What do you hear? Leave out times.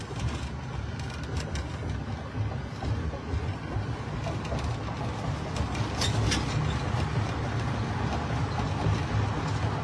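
Steady low rumble of a police car heard from inside its back seat, engine and road noise in the cabin.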